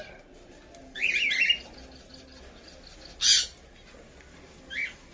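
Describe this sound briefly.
Cockatiels squawking: about five short, shrill bursts of calls, some as two or three quick notes, with pauses between.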